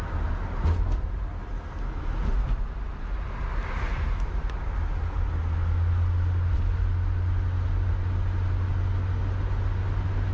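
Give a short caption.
In-cabin sound of a 1966 Ford Galaxie 500 convertible cruising with the top up: a steady low drone from its 352 V8 and the road.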